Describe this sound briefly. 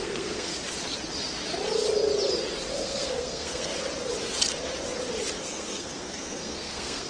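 A pigeon cooing.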